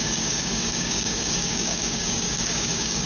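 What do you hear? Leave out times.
A shredded cabbage mixture topped with hot dog slices sizzling in a pan over a gas flame: a steady hiss with scattered small crackles.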